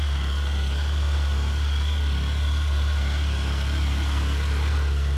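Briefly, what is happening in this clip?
Triumph Sprint GT 1050's three-cylinder engine idling steadily, a low even hum with no change in revs.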